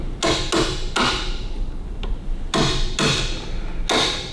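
Six sharp metallic clinks, each ringing briefly, from metal parts and hand tools being worked at the front end of a vintage Harley-Davidson motorcycle. Three come close together in the first second or so, and three more follow a couple of seconds later.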